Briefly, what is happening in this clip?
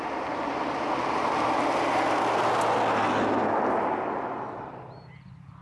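Ferrari sports car driving past.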